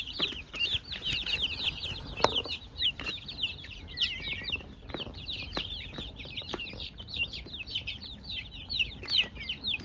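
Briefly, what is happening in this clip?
A flock of young chicks peeping constantly, many short, high, downward-sliding cheeps overlapping throughout.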